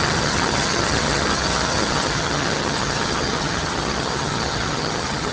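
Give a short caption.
Electric motor and propeller of a HobbyKing Skyfun model plane, a steady whine heard from its onboard camera over heavy wind rush.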